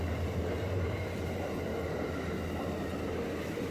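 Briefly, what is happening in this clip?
Amtrak passenger train led by a GE P32AC-DM diesel locomotive going by.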